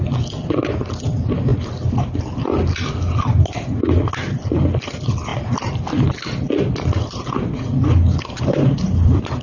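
Close-miked eating sounds: a person chewing with the mouth open, with many quick wet smacks and clicks of the lips and tongue over a low rumble.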